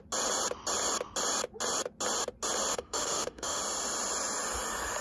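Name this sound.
radio static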